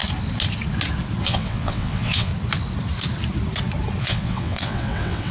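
A string of about ten sharp, dry clicks, irregularly spaced at roughly two a second and stopping about four and a half seconds in, over a steady low rumble.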